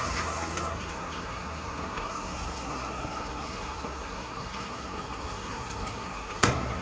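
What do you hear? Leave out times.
Radio-controlled model Liebherr L574 wheel loader with a hydraulic conversion at work.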